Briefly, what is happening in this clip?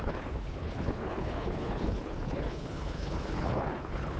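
A 12 hp go-kart engine running continuously at racing speed, under heavy wind buffeting on the microphone.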